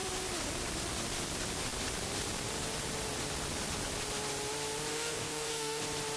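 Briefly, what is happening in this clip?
Race quadcopter's motors and propellers whining at a steady pitch under loud rushing wind noise.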